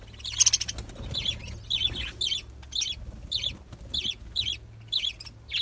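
A flock of budgerigars chirping: short high calls repeating about twice a second, with a louder, harsher burst about half a second in. A steady low hum runs underneath.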